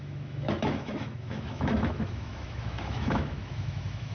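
A utensil clinking and knocking against a frying pan: a handful of sharp, irregularly spaced clinks over a low steady hum.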